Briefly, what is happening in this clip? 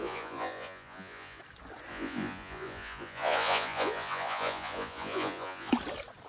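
Rustling and scraping of dry grass and sticks from hands at work on the ground, with scattered small clicks, over a faint trickle of creek water.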